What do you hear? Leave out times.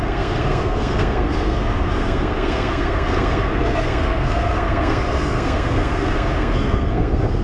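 Steady wind noise on the microphone of a camera mounted on a mountain bike ridden at speed on a paved road, with tyre and road noise underneath.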